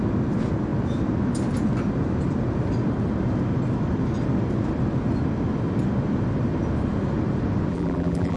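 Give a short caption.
Steady in-flight cabin roar of an Airbus A380, with a few light clinks of glass and metal bar tongs as a drink is mixed.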